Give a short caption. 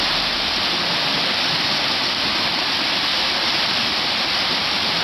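Ocean swell surging through an underwater cave into a landlocked rock pool, the seawater churning into white water in a steady rush of noise.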